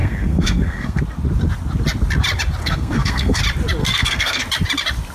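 A flock of gulls calling in many short cries as they mob for food. The calls grow busier and denser from about one and a half seconds in.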